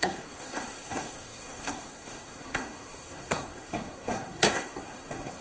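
A spatula scraping and knocking against a stainless steel kadai in irregular strokes, about one or two a second, as a vegetable and spice mixture is stirred and sautéed, over a steady low sizzle of frying.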